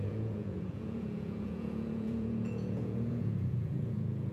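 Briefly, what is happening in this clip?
Road traffic.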